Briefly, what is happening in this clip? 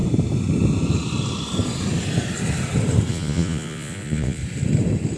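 An aircraft's engines passing.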